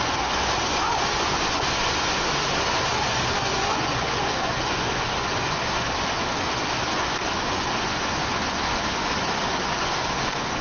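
A waterfall over 100 feet high pouring close beside the trail behind it: a loud, steady rush of water. Two brief sharp clicks sound, one about halfway through and one near the end.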